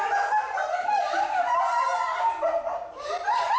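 A high-pitched voice howling, sliding and wavering up and down in pitch, with a long rising-and-falling note near the end.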